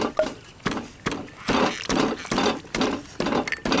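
Red plastic hand-held lime squeezer being pressed over and over, its plastic arms clacking together about twice a second as halved limes are crushed between them.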